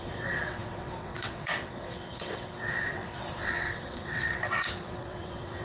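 Small clicks from hands handling plastic wire plugs and leads against a toy RC car's hard plastic chassis, with one sharp click a little under one and a half seconds in and a few softer ones later.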